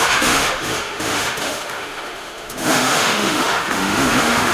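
Enduro motorcycle engine revving on and off the throttle, easing off about two seconds in and picking back up just before three seconds.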